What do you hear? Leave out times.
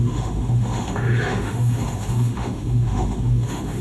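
Watercolour brush scrubbing and dabbing on rough watercolour paper and working paint in the palette: a run of short, faint, dry scratchy strokes.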